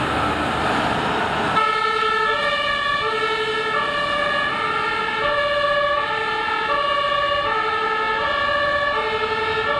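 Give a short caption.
Heavy diesel engine and tyre noise of the Rosenbauer Panther 6x6 airport crash tender driving past, with its 750 hp Volvo engine.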